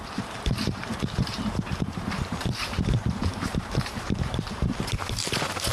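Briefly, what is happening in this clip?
Hard-soled dress shoes stepping on a paved sidewalk.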